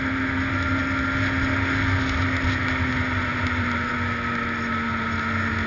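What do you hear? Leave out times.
Snowmobile engine running at steady trail speed.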